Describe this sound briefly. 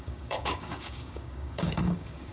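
Metal spoon clinking against a stainless steel bowl while ginger garlic paste is spooned into a chicken marinade: a few sharp clinks in pairs, the last with a duller knock.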